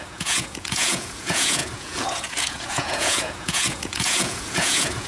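Small hand brush sweeping sand in quick swishes, about two strokes a second.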